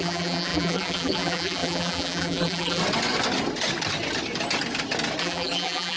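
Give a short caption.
Row of metal Buddhist prayer wheels rattling and clacking on their spindles as they are spun by hand one after another, with irregular sharp knocks.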